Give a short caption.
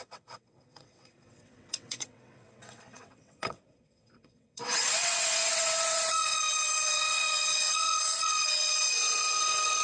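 Handheld router with a round-over bit running at speed and cutting the edges of a wooden drawer box, a steady high whine.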